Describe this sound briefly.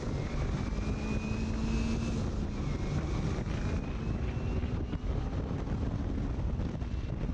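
Kawasaki Ninja 250's parallel-twin engine running on the road under heavy wind rush on the microphone.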